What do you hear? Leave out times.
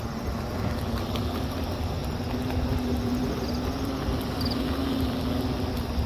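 Hoverboard's hub motors humming at a steady, slightly wavering pitch while its small hard wheels rumble over a concrete path.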